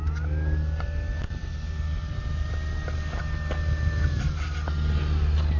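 Brushless electric motor and propeller of a Flex RV-8 60E RC plane whining as it taxis. The pitch rises about half a second in, holds steady, drops after about four seconds, and dips again near the end, over a steady low rumble.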